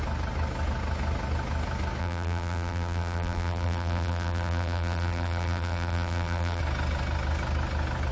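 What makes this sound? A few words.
diesel engine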